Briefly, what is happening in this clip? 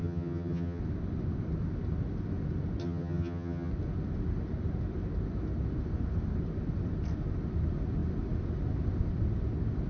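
Steady low rumble from inside a car with its engine running in the rain.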